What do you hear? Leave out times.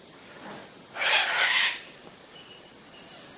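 A steady, high-pitched hiss, with several short, soft rustling sounds scattered through it.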